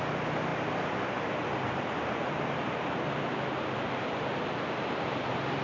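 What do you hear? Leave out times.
Steady rush of surf breaking on the beach, mixed with wind.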